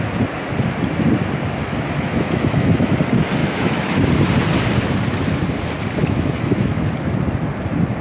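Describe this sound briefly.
Sea surf breaking and foamy water washing up over a sandy beach, with wind buffeting the microphone.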